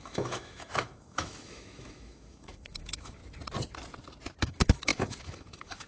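Metal parts and tools clicking and clinking as a motorcycle clutch is being reassembled, with one heavier knock about four and a half seconds in.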